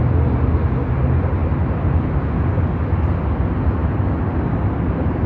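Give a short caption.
Steady low rumble of distant road traffic, unchanging throughout.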